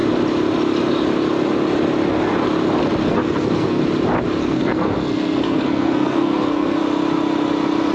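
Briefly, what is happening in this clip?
Small motorbike engine running at a steady cruising pace, with rushing wind and road noise.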